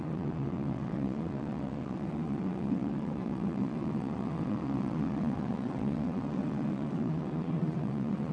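Portable forced-air space heater running with a steady, even rushing noise that does not change.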